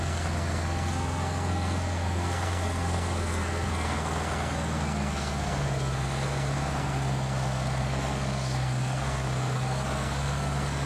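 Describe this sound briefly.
Unimog's diesel engine heard from inside the cab, running at low revs with a steady, loud drone that shifts up and down in pitch several times.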